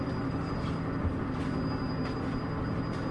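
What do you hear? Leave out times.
Diesel train on the Kitakami Line.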